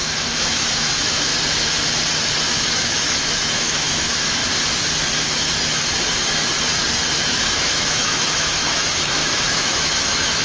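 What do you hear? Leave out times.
A steady, loud rushing hiss that does not change, with a faint low hum underneath.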